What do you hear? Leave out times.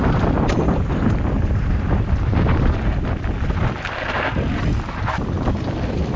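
Wind buffeting the microphone of an enduro mountain bike rider on a descent, with the tyres and bike clattering over a rough, rocky trail.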